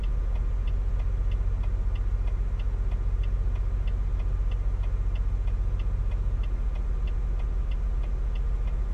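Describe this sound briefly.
Volvo VNL860 semi-truck's diesel engine idling steadily with a low rumble, heard from inside the cab.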